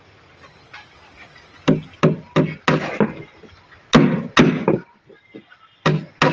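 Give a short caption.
Hammer blows on plywood in three runs: five quick strikes, a pause, two more.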